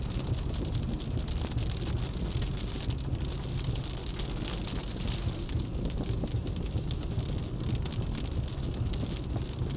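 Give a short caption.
Car driving on a wet highway in heavy rain, heard from inside the cabin: a steady low rumble of tyres and engine under a hiss of rain and road spray, with scattered ticks of raindrops on the windshield.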